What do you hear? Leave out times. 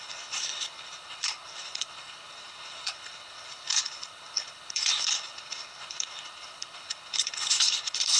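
Paper rustling and crinkling as hands fold and turn a small folded-paper puzzle.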